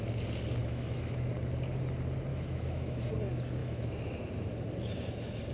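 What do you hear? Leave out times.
Low steady rumble of handling and wind noise on a body-worn GoPro Hero 2 as the wearer walks, with a few faint knocks.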